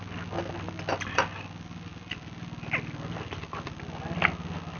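A person chewing a mouthful of pakhala (watered rice): a handful of soft wet mouth clicks and smacks, scattered a second or so apart, over a steady low hum.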